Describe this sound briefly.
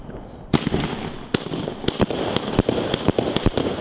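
Funke Kamuro Weissblinker firework battery firing.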